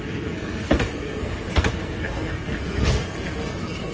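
Passenger train coaches rolling past at close range: a steady rumble of wheels on the rails, broken by a few sharp clacks about a second apart.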